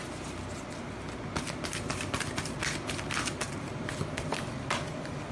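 A deck of tarot cards being shuffled by hand: irregular soft clicks and slaps of the cards, a few sharper ones standing out.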